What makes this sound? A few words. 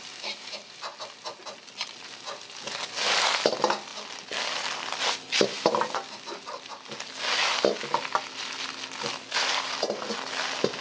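frying egg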